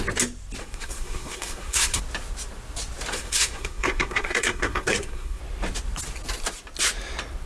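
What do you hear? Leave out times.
Metal clanks, knocks and rattles from handling the removable crank handle of a pop-up camper's roof-lift mechanism, with a steady low rumble underneath.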